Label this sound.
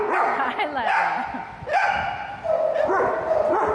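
dog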